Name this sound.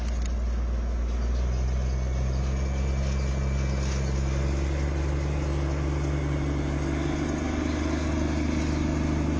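diesel locomotive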